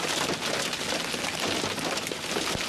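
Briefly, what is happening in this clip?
Heavy wind-driven rain mixed with hail pelting the car's roof and windshield, heard from inside the cabin as a dense, continuous patter of impacts that does not let up.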